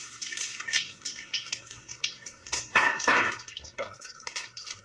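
Whole spices (cumin seeds, bay leaf and cinnamon) sizzling in hot ghee in a large aluminium pot. A spoon stirs them, clicking and scraping against the pot, loudest about three seconds in.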